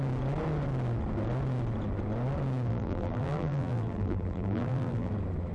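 Rally car engine heard from inside the cockpit at speed, its revs swinging up and down about once a second as the driver accelerates and lifts along a twisty lane, over steady road and drivetrain noise.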